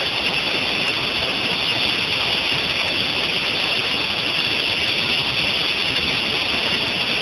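Steady, even outdoor hiss at dawn by the sea, brightest in the upper range, with no distinct events.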